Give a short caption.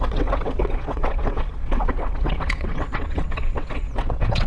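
Close-miked mouth sounds of a person eating boiled dumplings.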